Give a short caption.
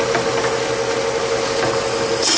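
A 5/16-inch drill bit in a tailstock Jacobs chuck cutting into wood spinning on a lathe at about 525 rpm.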